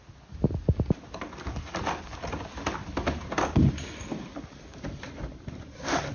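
Cats moving about on a wooden floor and around a cardboard cat house: scattered soft taps and knocks, a few dull thuds about half a second in, and one louder thump about three and a half seconds in.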